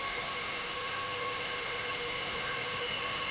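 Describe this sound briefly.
Reciprocating saw with a Milwaukee Torch Nitrus carbide-tooth blade cutting through quarter-inch-thick steel pipe: a steady, unbroken sawing noise with a ringing whine in it.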